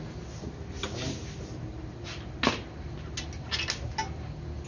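A few short metallic clicks and knocks, the loudest about two and a half seconds in, from an air impact wrench, socket and bolts being handled at a car's front brake caliper, over a low steady hum.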